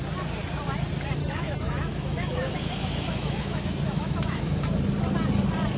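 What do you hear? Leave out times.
A vehicle engine running with a steady low hum, heard from inside the cabin, with faint voices from people outside.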